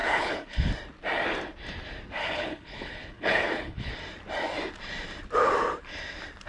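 A man panting hard, quick heavy breaths in and out at nearly two a second: out of breath after a hard uphill climb on a mountain bike, heart rate near its peak.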